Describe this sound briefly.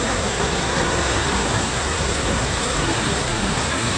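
Onboard a radio-controlled model plane in flight: a loud, steady rush of air over the camera with the motor's high whine on top.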